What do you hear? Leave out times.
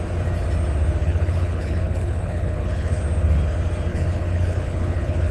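Steady low drone of a Venetian water bus's diesel engine, heard from its open rear deck, with an even hiss of wind and water over it.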